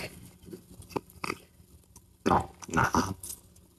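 A person chewing a mouthful of rice with the mouth closed: faint, wet mouth clicks, with two louder smacks about two and a half and three seconds in.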